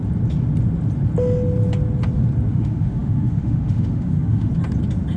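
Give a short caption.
Jet airliner cabin noise on the landing approach: a steady low rumble of engines and airflow.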